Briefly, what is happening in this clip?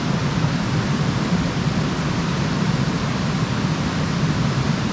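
Steady rush of water from a small woodland waterfall and creek cascade.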